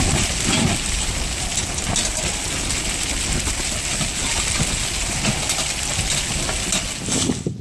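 Food sizzling in a frying pan, with a few sharp clicks of a utensil against the pan; the sizzle cuts off abruptly near the end.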